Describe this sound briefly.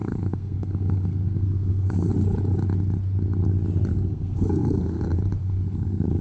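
A long-haired tuxedo cat purring loudly while being stroked on a lap.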